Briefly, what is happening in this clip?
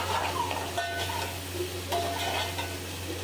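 A metal spatula stirs and scrapes sliced cabbage and green peppers around an aluminium pot while the oil sizzles. Several short metallic scrapes ring out against the pot.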